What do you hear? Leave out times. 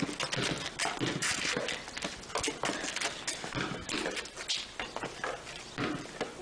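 Basketball bouncing on a concrete driveway, a long run of irregular dribbles and thuds.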